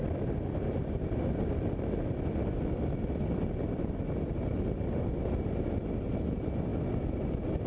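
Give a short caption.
Piper PA-20 Pacer's Lycoming O-290 engine and propeller running steadily in flight, mixed with heavy wind rush over the wing-mounted camera as the plane skims a grass runway.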